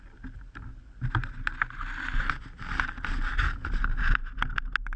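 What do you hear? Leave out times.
Mountain bike rolling over a gravel track, heard through a camera mounted on the bike: tyre crunch, rattling and low wind rumble on the microphone.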